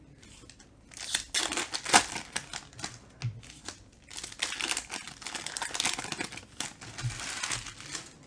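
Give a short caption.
Trading card pack wrappers being torn open and crinkled by hand, in repeated short rustling bursts with brief pauses between.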